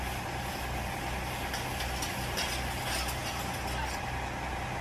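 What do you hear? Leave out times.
Fire engine's diesel engine running steadily at the scene, driving its pump, with a low pulsing drone and a steady whine over it.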